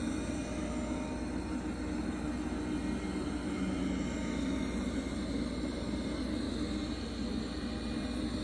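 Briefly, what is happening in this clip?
Roborock Q Revo robot vacuum running on carpet: a steady machine hum from its suction fan and brushes.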